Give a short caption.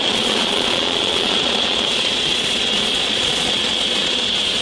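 Steady loud machinery noise: a continuous hiss with a high whine in it. No hammer blows are heard.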